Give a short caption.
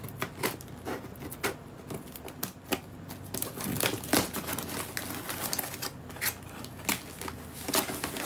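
Scissors cutting open a cardboard box: irregular short snips and scrapes as the blades work through the cardboard and tape.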